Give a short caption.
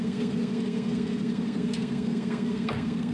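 Porsche 981 Cayman S's flat-six idling steadily through a newly fitted aftermarket Boreal exhaust.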